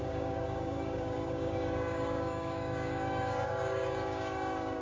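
A diesel locomotive's air horn sounds one long blast as a chord of several notes, dipping slightly in pitch about three and a half seconds in as the lead unit passes close by, then cutting off near the end. A pulsing diesel engine rumble runs underneath.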